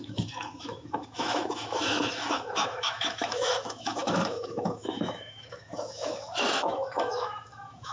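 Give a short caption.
A pinscher in labour moving and licking herself on a blanket: faint licking and rustling with a few short, soft whines, the sounds of a dog straining through contractions while delivering a puppy.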